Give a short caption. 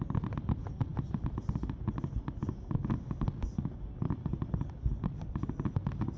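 Aerial fireworks display: a dense, unbroken run of shell bursts and crackling, many sharp bangs packed close together.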